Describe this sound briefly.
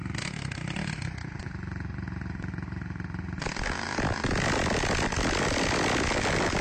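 Modified 660 cc quad bike engine running steadily at moderate revs.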